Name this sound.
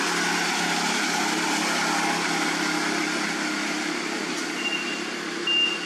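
vehicle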